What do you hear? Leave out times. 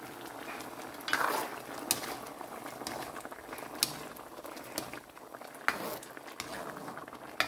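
Cassava chunks in coconut milk bubbling steadily in a pan at a simmer, the coconut milk not yet absorbed. A few sharp knocks are heard as the pan is stirred with a spatula.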